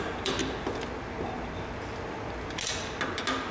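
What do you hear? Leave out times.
Scattered sharp metal clicks and clinks as a socket and extension on a beam-type torque wrench are fitted onto and turned on a car's wheel nuts.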